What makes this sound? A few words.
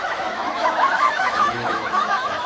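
crowd laughter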